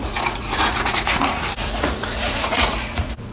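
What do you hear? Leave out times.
Paper crinkling and scraping as baking soda is scooped from its opened container with a tablespoon.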